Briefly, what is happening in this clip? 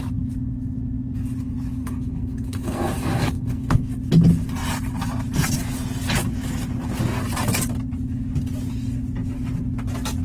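Cardboard box and packaging being handled and slid apart, with scraping and rustling in scattered bursts, over a steady low hum.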